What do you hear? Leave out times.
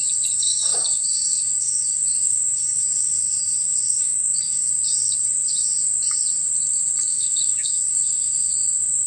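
Insects keep up a steady, high-pitched drone.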